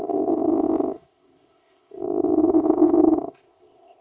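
Black-and-white domestic cat purring loudly close to the microphone, in three even bouts of about a second and a half with short quiet pauses between them.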